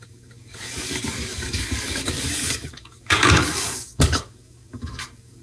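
Quilting fabric and a clear acrylic ruler being handled on a cutting mat. There is a steady sliding rustle for about two seconds, then a louder, brief rustle and, a moment later, a short sharp knock.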